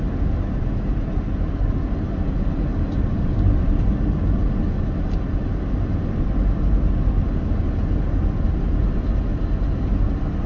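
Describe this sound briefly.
Steady low rumble of a car driving, engine and tyres on asphalt.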